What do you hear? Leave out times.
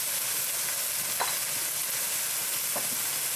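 Sliced white and red onions frying in a carbon-steel wok on a gas burner: a steady sizzle with a few faint pops as they brown.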